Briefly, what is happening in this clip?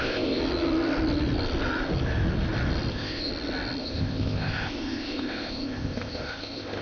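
A mountain bike being ridden along a dirt trail, heard from a camera on the rider: wind rushing over the microphone, with tyre and frame rumble and rattle.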